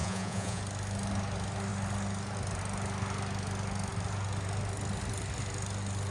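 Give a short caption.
Lawn mower running steadily with an even hum.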